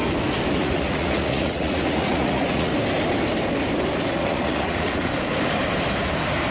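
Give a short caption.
Norfolk Southern diesel locomotive horn blowing the grade-crossing signal: long, long, short, long.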